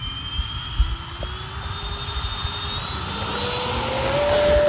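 Twin 80 mm electric ducted fans of a Freewing A-10 Thunderbolt II RC jet, fitted with turbine-sound whistles, spooling up on the takeoff roll. It is a rising whine that grows steadily louder as the jet accelerates down the runway, with a brief knock about a second in.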